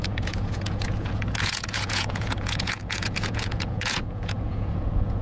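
Quick clicks and rattles of small plastic parts being handled up close as batteries are fitted into an RC car's transmitter. They thin out about four seconds in. Under them runs a steady low vehicle rumble in the background.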